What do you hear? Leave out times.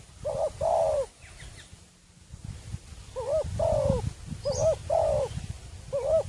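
Spotted dove (terkukur) cooing, a steady run of short, rhythmic coo notes in repeated phrases broken by brief pauses.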